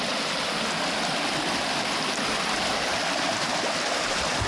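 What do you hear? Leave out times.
Shallow river rushing and splashing over rocks in small rapids: a steady rush of running water that grows a little louder as the view moves closer.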